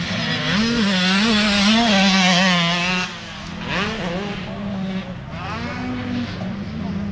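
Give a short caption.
Motocross dirt bike engines revving on the track, the pitch rising and falling with the throttle.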